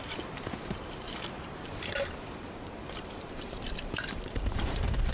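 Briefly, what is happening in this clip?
Boots crunching in snow and pieces of split wood knocking together as kindling is picked up.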